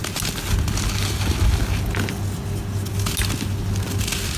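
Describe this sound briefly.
Hands crumbling and rubbing chunks of dry cement floor.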